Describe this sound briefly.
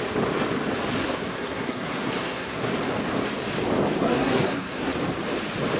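Wind buffeting the microphone in uneven gusts on the open deck of a moving sightseeing boat, over the rush of water.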